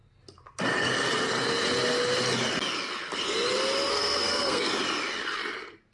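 Small electric mini food chopper running with its blades cutting red chilies and shallots into a coarse chop. It starts about half a second in and runs for about four and a half seconds in two pushes, with a short dip halfway, its motor pitch rising and falling. It then cuts off.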